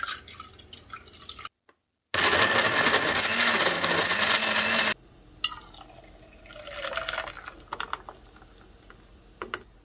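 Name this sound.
blender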